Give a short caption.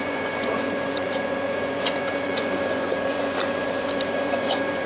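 A steady electrical hum of several fixed pitches, with a few small faint clicks scattered through it.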